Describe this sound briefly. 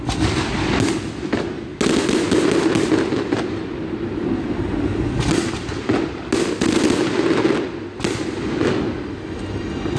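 Aerial firework shells bursting overhead in a display.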